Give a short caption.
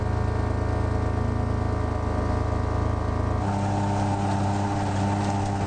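A John Deere Gator utility vehicle's engine running steadily just after being jump-started on a nearly flat battery.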